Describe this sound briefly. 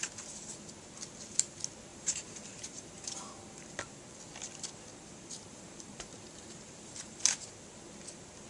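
Scattered small clicks and ticks of folded paper being handled.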